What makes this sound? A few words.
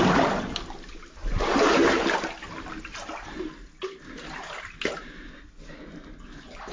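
water splashing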